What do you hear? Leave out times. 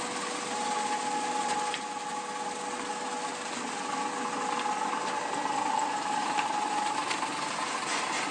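Foliant Gemini C400A automatic laminator running, feeding sheets through: a steady mechanical whir with a constant hum.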